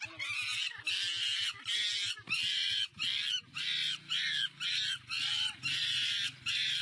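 A young primate screaming in repeated shrill shrieks, about two a second, starting about half a second in. Under the cries a motorcycle engine idles.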